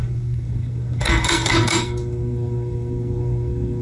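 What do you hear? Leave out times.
Ceiling fan running with a low steady motor hum.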